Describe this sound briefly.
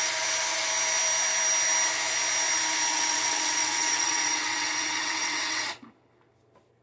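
Cordless drill boring holes in a lawn mower.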